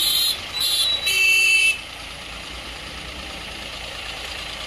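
A horn blares in three short blasts over the first two seconds. Then a tractor engine runs with a steady low throb as the tractor pulls a loaded trolley away.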